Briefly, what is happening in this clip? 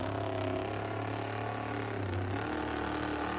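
Avenger monster truck's supercharged V8 revving hard during a freestyle run.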